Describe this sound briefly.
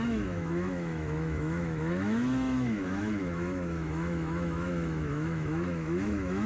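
Snowmobile engine running under throttle.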